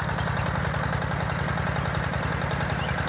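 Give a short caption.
Small petrol engine running steadily with a rapid, even beat, belt-driving a miniature water pump.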